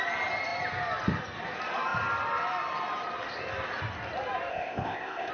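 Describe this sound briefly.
A basketball being dribbled on a hardwood gym floor amid the chatter of a large crowd of spectators, echoing in a big gym.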